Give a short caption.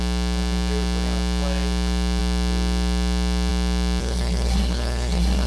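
Loud, steady 60 Hz mains hum with a buzzy stack of overtones. It is induced into the recording by the AC adapter powering the camera, a grounding fault in the recording. Faint wavering sounds come and go beneath the hum.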